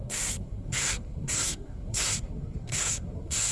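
Socket ratchet clicking in short, even strokes, about two a second, as a battery cable bolt is turned; the bolt is spinning in place instead of tightening.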